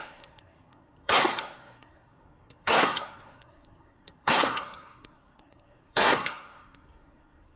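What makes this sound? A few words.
pistol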